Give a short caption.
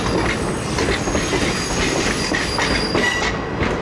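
Vintage steel passenger coaches rolling past, their wheels clicking rhythmically over rail joints with a steady rumble.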